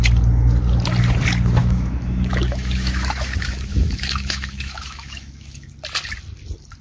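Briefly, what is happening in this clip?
Water splashing and sloshing as small caught fish are let go back into the water, with several sharp splashes.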